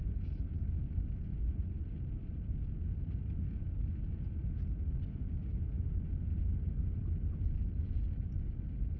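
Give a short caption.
Airbus A350-900 taxiing, heard from inside the cabin: a steady low rumble of its Rolls-Royce Trent XWB engines at taxi power and the wheels rolling over the taxiway.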